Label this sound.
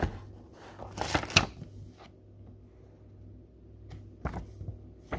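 plastic wrap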